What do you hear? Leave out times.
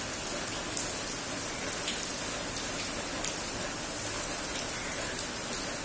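Steady rain falling on wet paving tiles and a concrete road: a constant hiss dotted with sharp pats of single drops.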